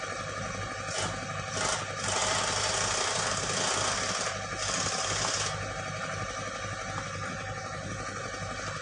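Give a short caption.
Excavator diesel engine idling steadily.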